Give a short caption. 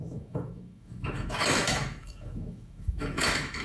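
Parkside DIY vise being set: its swivel head is turned into position and the locking lever on the joint is tightened.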